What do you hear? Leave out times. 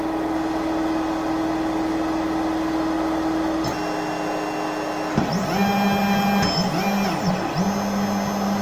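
Flowfon P20 3D printer's stepper motors running through automatic bed leveling: a steady whine that changes pitch each time a different axis moves.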